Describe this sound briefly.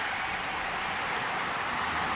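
A passing road-race bunch and its following cars on a wet road.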